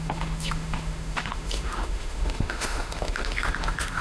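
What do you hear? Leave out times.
Close-up eating sounds: chewing and wet mouth clicks on a soft, creamy layered dessert, with small clicks and scrapes of a metal spoon in a plastic cup. A steady low hum runs underneath.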